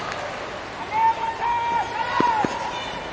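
Football stadium ambience during open play: a steady crowd murmur, with a shout carrying across the pitch from about a second in for a second and a half, and two short dull knocks near the middle.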